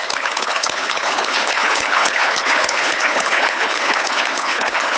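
An audience applauding, starting suddenly as a dense patter of many hands clapping.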